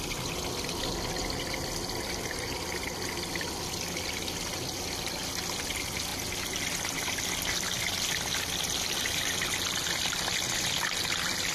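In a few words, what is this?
pond waterfall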